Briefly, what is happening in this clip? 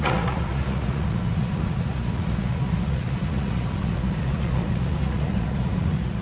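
Steady low rumble of a motor yacht's engines as it cruises slowly past close by.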